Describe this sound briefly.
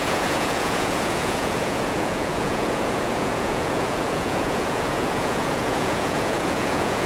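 Rough, storm-driven ocean surf breaking on a beach and washing around the pilings of a wooden pier: a steady rush of whitewater with no single wave standing out.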